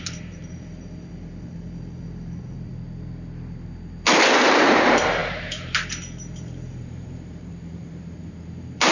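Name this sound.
pistol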